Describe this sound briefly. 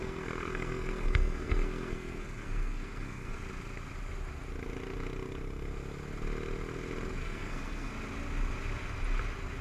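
Kawasaki KLR 650's single-cylinder four-stroke engine running on the move, its note rising and falling with the throttle, under a steady low rumble.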